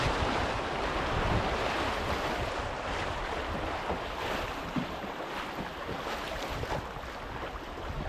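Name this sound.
river rapids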